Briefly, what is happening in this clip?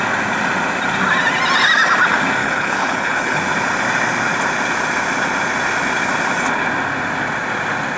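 Crane truck's engine running steadily.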